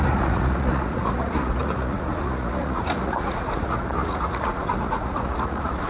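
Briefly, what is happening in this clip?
Dogs panting steadily on a walk, with scattered faint light clicks.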